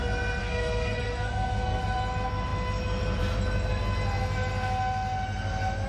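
Heavy rumble of a CN ore train's freight cars rolling past slowly, over which the steel wheels squeal in several high, wavering tones that come and go.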